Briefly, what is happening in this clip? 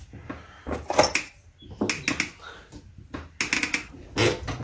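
A new motorcycle rear tire being forced by hand over the rim on a manual tire-changer stand, its bead lubricated: irregular knocks and clunks with short rubbery squeaks.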